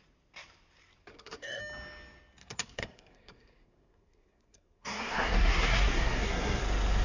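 A few key clicks and a short beep, then about five seconds in the Skoda Fabia's 1.4 PD TDI three-cylinder diesel cranks, catches and settles into a steady idle.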